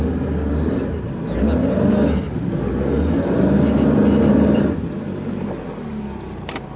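Mercury 150 four-stroke outboard running in gear to push the bass boat up onto its trailer (power loading), then throttled back about four and a half seconds in. A sharp knock sounds near the end.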